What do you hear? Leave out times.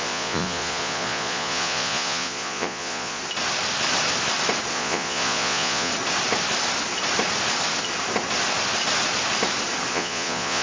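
Hailstorm with heavy rain.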